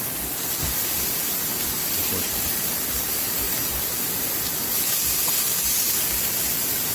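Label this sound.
frying meat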